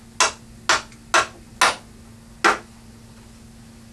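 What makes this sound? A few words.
hammer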